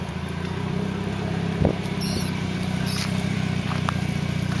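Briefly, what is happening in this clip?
An engine running steadily, its pitch rising and falling back several times as it revs.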